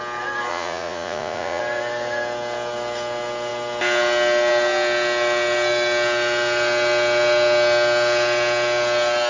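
Corded electric hair clippers with a guard comb buzzing steadily as they cut hair at the side and nape of the head. The buzz gets suddenly louder and brighter about four seconds in.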